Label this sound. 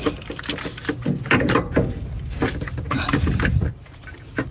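alternator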